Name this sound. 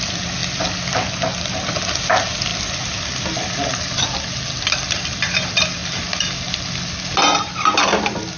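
frying food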